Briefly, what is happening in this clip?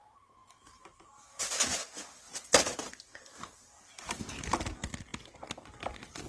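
Rustling and crinkling handling noises in four short bursts.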